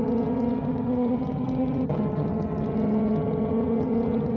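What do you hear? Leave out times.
Kawasaki ZX-4RR's 399 cc inline-four engine under hard acceleration on track: the revs climb steadily and drop sharply at each upshift, several times.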